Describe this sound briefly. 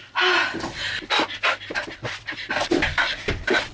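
A woman panting and gasping hard from the exertion of doing burpees.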